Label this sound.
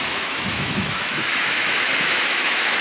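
rain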